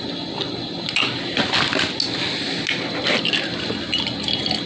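Close-up eating and drinking sounds: a scatter of clicks and crackles from chewing and handling food, loudest about a second in, then sips from a glass mug near the end.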